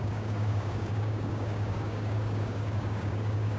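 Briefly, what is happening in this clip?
Tour boat under way: the engine drones steadily under the rush of water past the hull and wind on the microphone.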